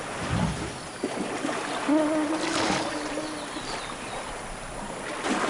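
Water sloshing and splashing around water buffaloes wallowing in a muddy pond, with a short splash about two and a half seconds in and a brief low tone just before it.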